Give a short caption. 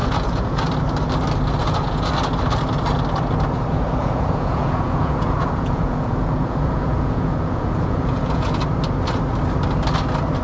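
Steady low drone of an idling diesel truck engine.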